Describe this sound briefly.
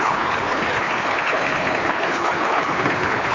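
Steady applause from a crowd in the stands, many hands clapping.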